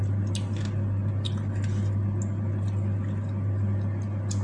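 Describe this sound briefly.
Fingers pressing and kneading cooked rice with sambal on a wooden plate, giving soft squishes and small sticky clicks, along with mouth sounds of chewing. A steady low hum runs underneath.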